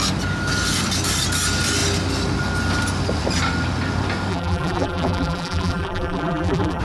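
Diesel engine of a Cat 325C excavator running steadily, with a few sharp knocks in the middle, the loudest two close together about five seconds in.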